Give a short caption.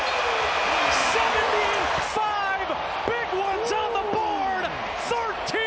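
Basketball arena game sound.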